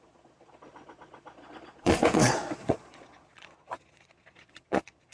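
Ratchet wrench clicking faintly for about a second. Then a loud, sharp crack about one and a half seconds in as a tightly seized drill chuck breaks loose from a Bosch GSR 12V-30 drill's spindle. A few light knocks of the freed chuck follow.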